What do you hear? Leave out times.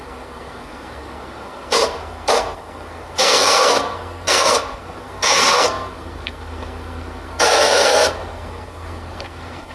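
Airbrush spraying black FW ink thinned with rubbing alcohol onto a latex mask, in short irregular hissing bursts as the trigger is worked.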